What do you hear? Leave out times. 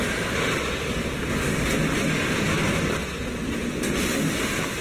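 Factory packing line running: conveyor belts and a vertical charcoal baling machine making a loud, steady mechanical noise.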